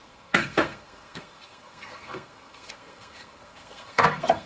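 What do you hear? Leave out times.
Knocks and clatter of wooden pieces being handled and set down on a workbench: a few scattered knocks.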